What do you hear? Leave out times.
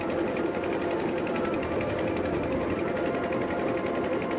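Drums beaten in a fast, unbroken roll, loud and continuous.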